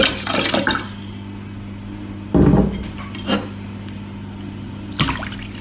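Water poured into a plastic mixing bowl, the splashing stopping about half a second in, followed by a few dull knocks and taps, the loudest a low thud near the middle.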